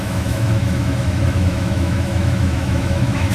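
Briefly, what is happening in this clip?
Steady roar of a commercial wok range, its gas burner lit under a steel wok of simmering sauce, with a few sharp clanks of a metal ladle against the wok.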